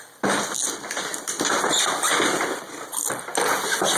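Cardboard rifle box being handled and opened: irregular scraping and sliding of cardboard with light taps, starting abruptly about half a second in.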